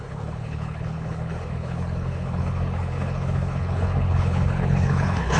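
The 12-valve Cummins diesel in a second-generation Dodge Ram 2500 runs steadily, freshly bump-started on a dead battery, as the lifted truck drives slowly along. The low engine note grows gradually louder, and a few sharp, louder noises break in near the end.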